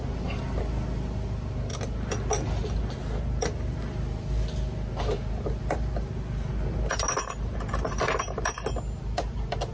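Hand tools at work on a bolt in a van's steel door pillar: scattered metal clicks of a socket driver, then a burst of jangling metal-on-metal clinks from spanners and sockets being handled about six and a half to eight and a half seconds in, over a low steady rumble.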